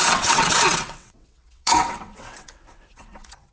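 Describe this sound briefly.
Front brake of a VW T5 being dismantled: scattered clicks and clinks of metal parts and tools.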